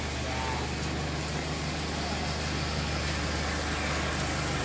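Steady low hum of an idling vehicle engine, even in level throughout.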